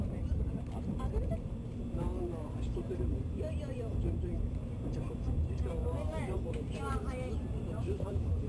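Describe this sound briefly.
Cabin noise inside a moving N700 series Shinkansen: a steady low rumble with a steady hum above it, and indistinct voices talking in the background.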